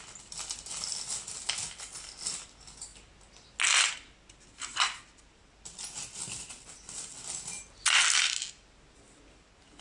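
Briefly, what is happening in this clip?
Small metal charms, keys and coins clinking and rattling as they are dropped from a wooden bowl into a dish.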